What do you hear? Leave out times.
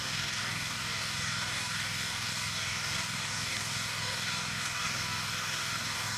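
Köppl Gekko single-axle implement carrier with a portal sickle-bar mower, its engine running steadily while the cutter bar cuts grass, a constant mechanical clatter over the engine note.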